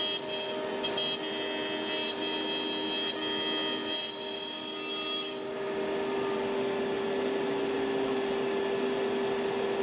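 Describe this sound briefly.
CNC router spindle whining steadily while the bit mills pockets into a hardwood board.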